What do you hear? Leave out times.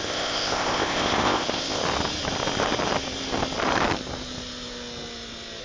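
Yamaha R25 parallel-twin engine running under way, half buried in a steady rush of wind noise.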